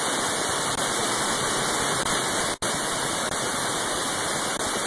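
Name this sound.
static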